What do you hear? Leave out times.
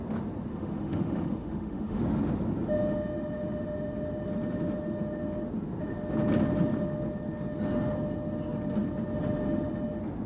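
Manx Electric Railway electric tramcar running along the track, heard from its open front platform: a steady rumble of wheels with clicks over rail joints.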